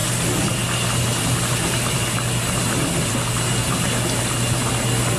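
Pot of brown gravy with pork loin steaks bubbling steadily on the stove, with a steady low hum underneath.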